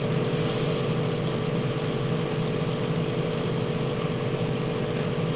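Steady background hum and hiss with a faint steady tone; a single click sounds about a third of half a second in.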